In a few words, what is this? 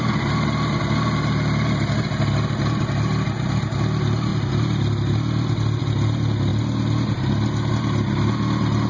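motorcycle engine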